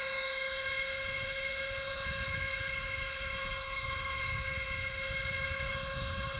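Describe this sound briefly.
Handheld rotary tool running at a steady high-pitched whine.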